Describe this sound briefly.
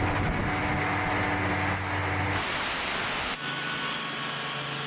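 CKE 18-inch, 185-watt exhaust fans running: a steady motor hum with the rush of moving air.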